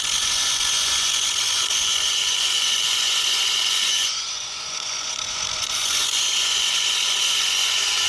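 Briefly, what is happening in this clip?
Cordless angle grinder running at a steady high whine, its disc grinding into the bike's metal motor mount. The whine and level dip several times as the disc eases off and bites again.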